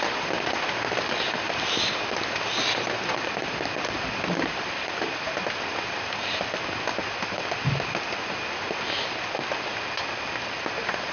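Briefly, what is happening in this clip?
Asian elephants feeding in grass: irregular crackling and snapping of plants being torn up and chewed, over a steady high drone of insects.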